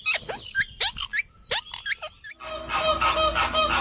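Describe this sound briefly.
Rose-ringed (ringneck) parakeets calling: rapid, shrill, down-slurred screeches in two bouts with a short pause between them.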